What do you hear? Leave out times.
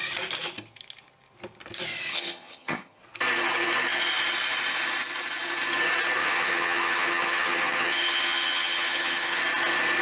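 Bandsaw running and cutting small pieces of wood, a steady machine noise in two long stretches, with short broken bursts and handling clatter before and between them.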